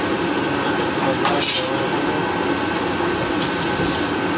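Kitchen tap running briefly into a stainless steel sink, once in a short spurt and again for just under a second near the end, with a couple of light clinks of dishes before.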